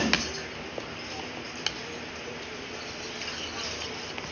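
Close-up eating sounds as noodles are eaten with wooden chopsticks: a short loud cluster of clicks and rustling at the start, then two single light clicks.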